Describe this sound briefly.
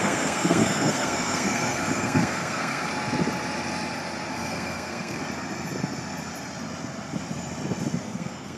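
John Deere 9430 four-wheel-drive tractor's diesel engine running under heavy load while pulling a tillage implement through the soil.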